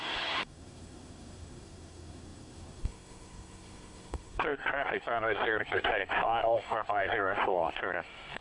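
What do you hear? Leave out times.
Aircraft VHF radio heard through the headset intercom.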